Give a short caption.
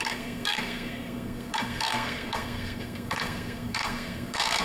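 Irregular short mechanical clicks and creaks, some coming in quick clusters with a brief ringing tone, over a steady low hum.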